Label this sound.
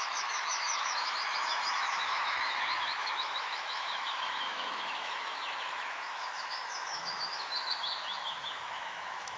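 songbird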